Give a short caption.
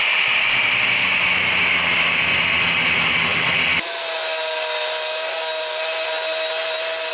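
Kobalt angle grinder with a quarter-inch grinding wheel grinding into the head of a rusty steel railroad spike, a steady hissing grind.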